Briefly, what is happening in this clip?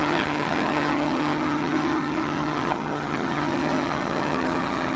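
Miniature railway train running, a steady mix of engine hum and rolling noise with one constant low tone.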